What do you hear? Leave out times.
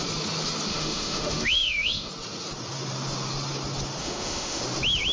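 A man whistling to call a dog.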